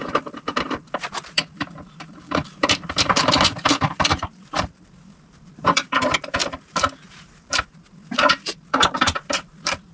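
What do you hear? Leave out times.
Metal hand tools and bolts clinking and rattling, with runs of quick clicking from a socket ratchet tightening the winch mounting bolts.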